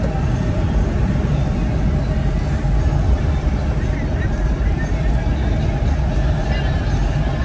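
Car cabin noise while driving: a steady low road and engine drone heard from inside the car.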